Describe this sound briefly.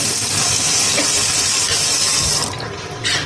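Kitchen tap running onto mushrooms in a mesh strainer over a stainless steel sink as they are rinsed.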